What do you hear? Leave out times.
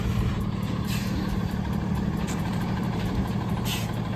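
Tow truck's engine idling steadily, with a few brief hissing sounds over the drone.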